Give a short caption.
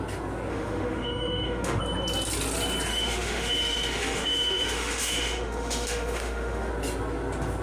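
Restroom fixtures aboard a moving M7 electric railcar, over the car's steady running rumble.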